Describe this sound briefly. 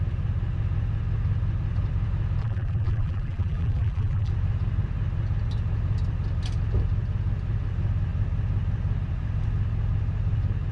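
Tow truck engine idling steadily.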